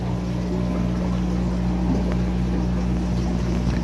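Pond filtration running: a 3100-gallon-per-hour pump hums steadily while filtered water pours back into the pool.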